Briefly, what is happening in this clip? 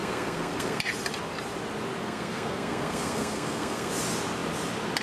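Steady fan noise of commercial kitchen ventilation.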